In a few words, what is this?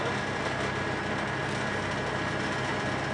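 engine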